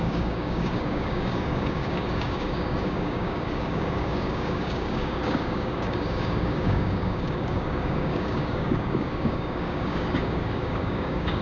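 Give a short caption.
A steady low rumble of background noise.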